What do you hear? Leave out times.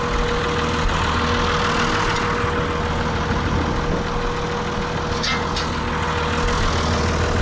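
Renault tractor's diesel engine idling steadily.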